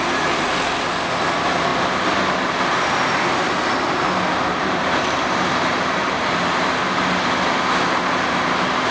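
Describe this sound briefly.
Steady construction-site machinery noise: a Liebherr LB28 drilling rig's diesel engine running, mixed with road traffic.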